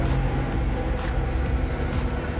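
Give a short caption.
Leyland 245 tractor's diesel engine running steadily at road pace, heard from inside the cab.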